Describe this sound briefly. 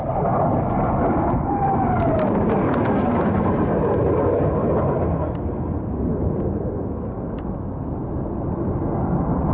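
Jet engine noise from Blue Angels jets flying past.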